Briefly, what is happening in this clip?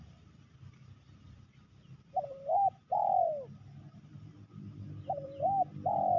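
Spotted dove cooing.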